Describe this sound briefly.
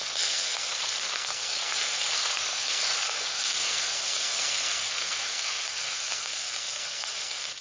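Small marinated shrimp frying in hot mustard oil in a kadai.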